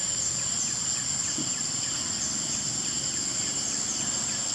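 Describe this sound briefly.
Steady high-pitched drone of insects in forest.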